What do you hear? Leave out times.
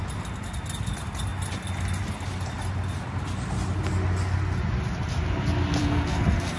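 Steady low outdoor rumble under rustling and crunching of dry fallen leaves underfoot.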